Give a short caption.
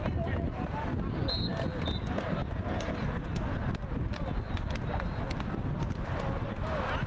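Many overlapping voices shouting and calling on a football sideline, none of them clear, over a steady low rumble.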